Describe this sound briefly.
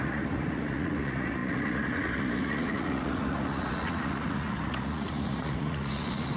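A hot rod's V8 engine idling steadily.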